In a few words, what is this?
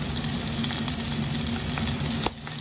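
deep frying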